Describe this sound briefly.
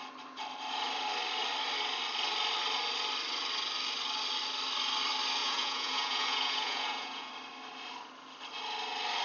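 A turning tool shear-cuts the inside wall of a wooden box spinning on a wood lathe: a loud rasping cut in several long passes with brief pauses, over the steady hum of the lathe.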